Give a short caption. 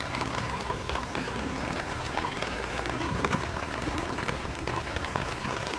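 Light drizzle falling steadily: an even patter of raindrops with many small individual drop ticks.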